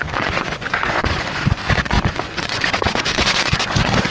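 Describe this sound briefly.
Footsteps pushing through grass and undergrowth: an uneven rustling and scraping of leaves and stems, with many short sharp clicks scattered through it.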